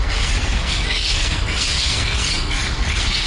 Parakeets - Perruches in the Forest Park, Brussels
5 October, ~18:00